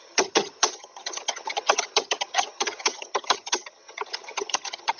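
Typing on a computer keyboard: an irregular, quick run of key clicks.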